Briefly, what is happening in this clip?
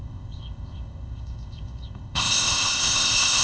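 Large angle grinder with a diamond blade cutting into a precast concrete block.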